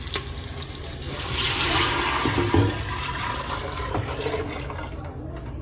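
Rasam liquid poured from a metal bowl into a pot of hot frying onions, chillies and curry leaves: a loud rushing hiss and splash swells about one and a half seconds in, then fades as the pour ends.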